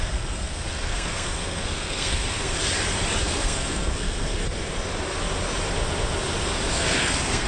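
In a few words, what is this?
jet engine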